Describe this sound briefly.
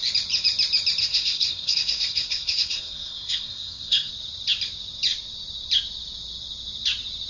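Insects trilling steadily with birds chirping over them.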